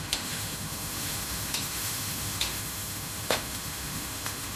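Egg noodles and vegetables sizzling in a wok as they are stir-fried, with about five sharp knocks of wooden spoons against the wok.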